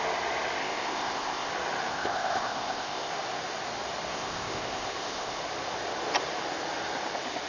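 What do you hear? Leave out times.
Heavy loaded diesel cargo trucks driving past on the road: a steady engine and tyre drone with a low rumble that swells and fades as trucks go by, and a few sharp clicks.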